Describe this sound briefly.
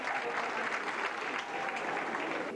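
Theatre audience applauding steadily.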